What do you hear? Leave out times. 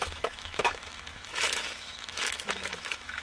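Handling noise from plastic bait tubs and fishing tackle: a string of sharp clicks and knocks.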